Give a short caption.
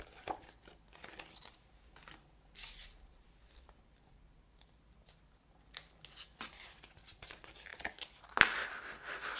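A folded glossy paper poster and a CD booklet being unfolded and handled: irregular crinkling and rustling of paper, with sharp crackles where the folds open.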